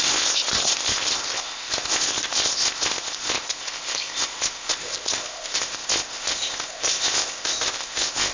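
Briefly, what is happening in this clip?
Sticks jabbing and scraping through dry leaves, brush and dirt.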